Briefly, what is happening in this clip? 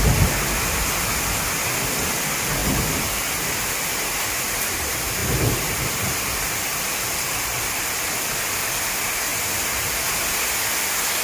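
Thunderstorm: steady rain with thunder.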